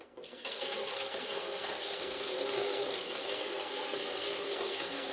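Kitchen faucet running into an empty clear plastic container in the sink, filling it with water. The flow starts under a second in and then runs steadily, with a faint ringing note under the rush of water.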